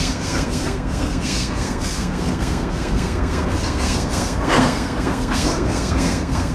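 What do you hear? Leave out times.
Stiff deck brush scrubbing a kitchen floor in rapid back-and-forth strokes, over a steady background hum.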